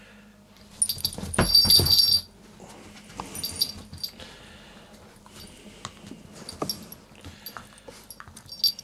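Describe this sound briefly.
A small dog's collar bell jingling in bursts as the dog plays with a ball on a bed, mixed with rustling and soft thuds on the bedspread.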